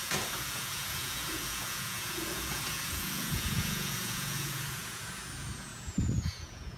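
Steady hiss, with a sharp click about half a second in and a few soft knocks and handling sounds around the middle and near the end, as a pond apple is peeled by hand with a small knife.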